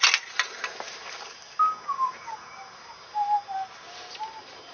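A few light clicks and knocks in the first second, then a run of whistled notes that steps down in pitch and wavers for about three seconds.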